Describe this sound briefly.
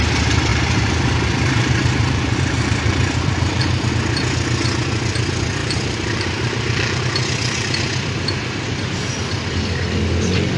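Diesel-electric locomotive pulling out with a passenger train, its engine running loudest as it passes close by. The passenger coaches follow.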